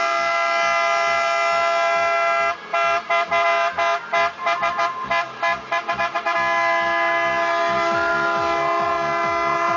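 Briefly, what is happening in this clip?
Multi-tone truck air horn sounding a chord of several pitches: held long.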